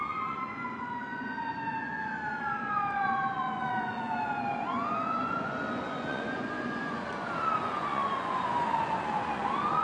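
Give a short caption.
Sirens of an approaching fire engine and rescue truck wailing, several wails overlapping, each rising quickly and falling slowly, growing louder as the apparatus nears.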